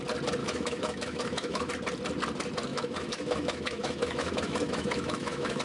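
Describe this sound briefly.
1963 Frigidaire Custom Imperial washer agitating a load of laundry: the motor and Multi-Matic belt-drive transmission run steadily, with a fast, even churning rhythm as the Deep Action agitator swishes and splashes the water.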